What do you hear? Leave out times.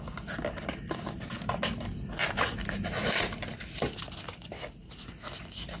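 A small cardboard box being opened by hand: its flap is pried up and the inner cardboard tray slid out, with paper scraping and rustling.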